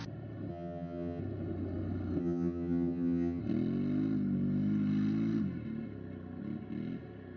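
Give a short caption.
Can-Am Renegade 1000 quad's V-twin engine revving hard under racing load, its pitch rising and falling as the rider accelerates and backs off.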